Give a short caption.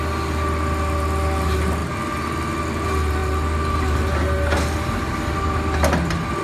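Kobelco SK60-2 excavator's diesel engine running, with a hydraulic pump whine that steps up and down in pitch as the boom, arm and bucket are worked. A few short clicks come through now and then.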